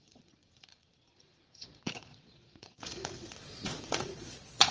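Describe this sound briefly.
Walnut shells cracking and crackling as they are broken apart by hand.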